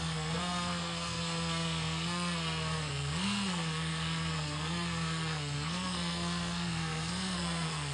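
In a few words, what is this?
chainsaw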